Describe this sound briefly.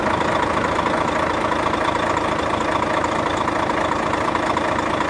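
Volvo FH500 tractor unit's 13-litre straight-six diesel engine idling steadily.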